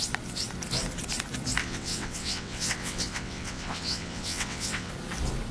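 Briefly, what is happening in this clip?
A cat licking a treat on a stick.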